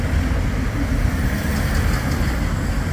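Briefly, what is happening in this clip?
Bombardier Flexity 2 tram running slowly on street-side track, with road traffic on the street alongside.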